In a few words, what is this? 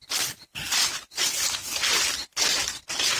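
footsteps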